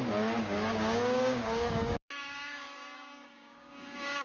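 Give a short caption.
Snowmobile engines at high revs: one runs loud and steady.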